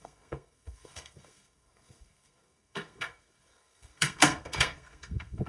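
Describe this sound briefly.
A door being handled indoors: a few light clicks.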